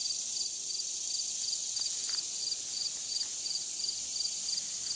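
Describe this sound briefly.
Chorus of insects chirping.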